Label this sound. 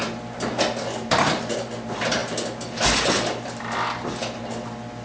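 motorcycle kick-start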